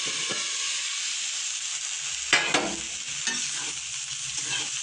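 Thin potato sticks sizzling as they fry in oil in a steel kadhai. About two and a half seconds in there are two sharp knocks of steelware, then a spatula stirs and scrapes the potatoes in the pan.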